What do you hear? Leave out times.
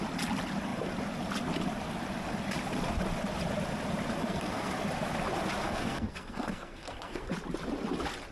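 Wading through a creek in waders: water sloshing and splashing with each step.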